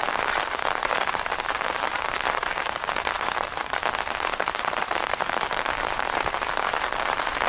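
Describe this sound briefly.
Rain pattering steadily and densely on an umbrella.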